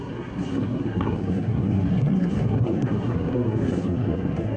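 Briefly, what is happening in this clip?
Wind buffeting the microphone on an open boat over choppy water.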